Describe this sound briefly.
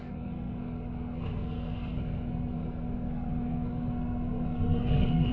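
Heavy diesel machinery running steadily, heard from inside a machine's cab, with a constant low drone and rumble.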